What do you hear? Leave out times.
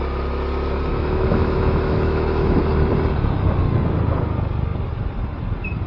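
Motor scooter engine running at a steady speed under a rider, with wind rumbling on the action camera's microphone.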